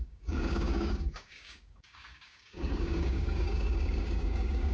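Dial indicator on its heavy stand being slid across a solid aluminium plate while the plate's flatness is checked: a rough rubbing, scraping noise with a low rumble. It comes in two stretches, a short one at the start and a longer one from about three seconds in.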